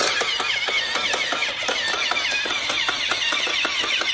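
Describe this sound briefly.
Battery-powered toy combine harvester running.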